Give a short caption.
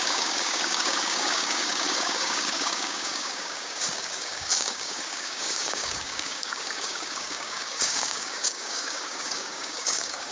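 Small forest brook babbling and trickling over rocks.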